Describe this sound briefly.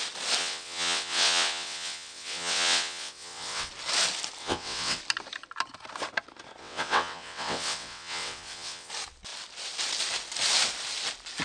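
Dry leaves rustling and crunching as they are scooped out of a fire pit and trodden through, with a few sharp knocks along the way.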